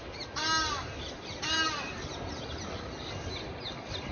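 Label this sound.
bird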